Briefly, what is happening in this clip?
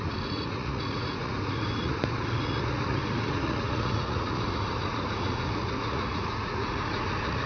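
Diesel engine of a Mercedes-Benz 3544 eight-wheel tipper truck running as the truck reverses.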